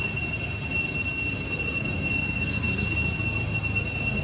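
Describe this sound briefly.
A steady high-pitched whine holding one pitch without a break, over a constant low rumble.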